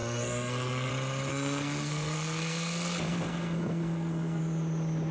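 Turbocharged Scion tC four-cylinder with an open exhaust pulling hard under boost, about 9 psi at part throttle. The engine note climbs with a high turbo whistle rising over it. About halfway through, the engine pitch steps up and holds steady while the whistle falls away.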